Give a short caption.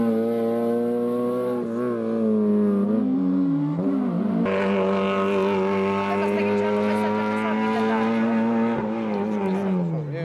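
Rally hatchback engine pulling hard, its note climbing in pitch and dropping sharply again and again as it changes gear and lifts for corners on the stage.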